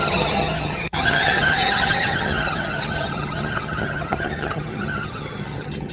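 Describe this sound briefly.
Electric motors and geartrains of RC scale crawlers whining steadily as they climb.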